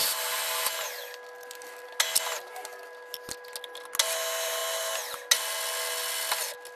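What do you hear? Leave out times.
Milling machine spindle running with a steady whine while a twist drill pecks into a metal plate.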